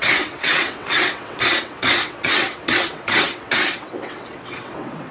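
Wooden-backed steel wire brush scrubbed back and forth over a forged railroad-spike hatchet head on the anvil: even, rasping strokes, about two a second, about ten in all, stopping about three and a half seconds in.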